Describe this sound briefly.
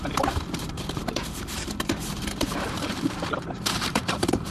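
Irregular sharp clicks and knocks, a few of them loud, as house wrap is fastened by hand onto the exterior wall of a pallet-wood building.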